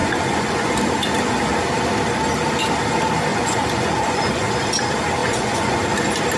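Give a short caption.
Metal lathe running with a truck driveshaft part spinning in its four-jaw chuck.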